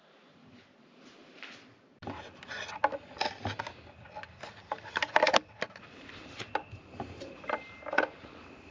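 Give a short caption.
Objects being handled.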